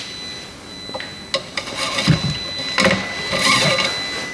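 Engine oil dipstick being handled during an oil-level check after an oil change: it is wiped with a rag and slid in and out of its tube. A few light clicks and scrapes, a dull knock about two seconds in, and a short rustle of cloth.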